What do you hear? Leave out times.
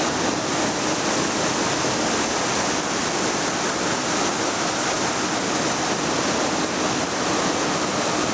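Steady rush of airflow over the microphone of a camera aboard a Bixler foam RC plane in flight, with a faint steady whine from its electric pusher motor and propeller.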